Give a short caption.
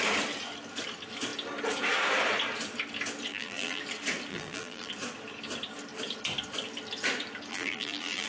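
Batter-coated paneer pieces deep-frying in hot oil.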